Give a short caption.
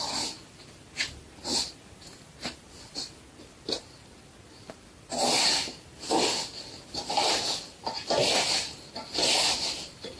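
Naan dough being kneaded by hand in a metal bowl.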